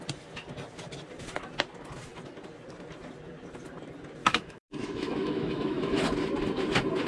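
Stew simmering in an electric wok, with a metal ladle clinking against the pan a few times as it is stirred. After a brief dropout about four and a half seconds in, a louder steady sound continues.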